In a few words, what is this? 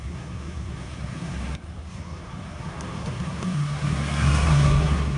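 traffic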